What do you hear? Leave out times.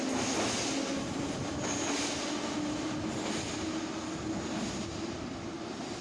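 Metro trains moving through an underground station.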